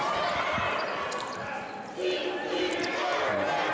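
Basketball dribbling on a hardwood court, with scattered voices in the background.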